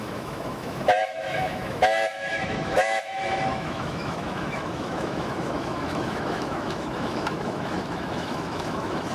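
Steam traction engine's whistle blown in three short blasts about a second apart, about a second in, over the steady noise of the engines running.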